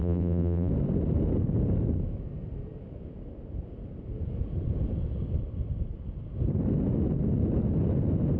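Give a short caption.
Airflow buffeting a camera microphone in paraglider flight.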